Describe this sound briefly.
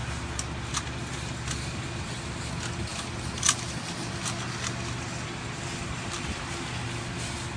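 A plastic Rubik's Cube being twisted by hand.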